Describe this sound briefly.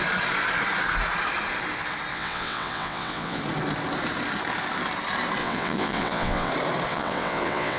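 Model trains running round the layout: a steady running noise of small locomotive motors and wheels on the rails, swelling and easing as the trains pass.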